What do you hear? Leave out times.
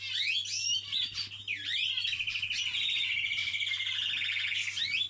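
Caged canary-hybrid finches singing a continuous run of fast twittering phrases and long rolled trills.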